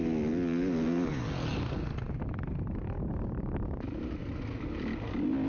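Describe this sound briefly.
Kawasaki KX450F's single-cylinder four-stroke engine running under the rider on a dirt trail, its revs rising and falling with the throttle.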